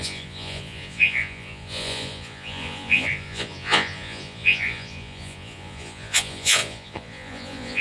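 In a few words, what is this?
bird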